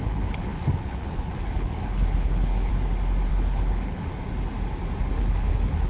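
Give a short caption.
Road and engine noise inside a moving Mahindra Scorpio's cabin.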